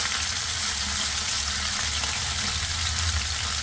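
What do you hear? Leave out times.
Small pothi fish being lightly shallow-fried in mustard oil in a kadai: a steady, dense sizzle with fine crackles while the fish are turned in the pan. A low steady hum runs underneath.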